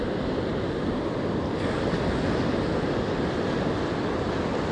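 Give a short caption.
Ocean surf washing steadily around a wading angler, with wind on the microphone.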